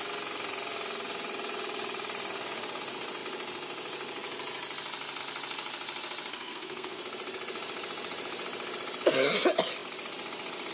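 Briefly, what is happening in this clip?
Small homemade steam engine running steadily on steam from its boiler, a fast mechanical chatter of exhaust beats.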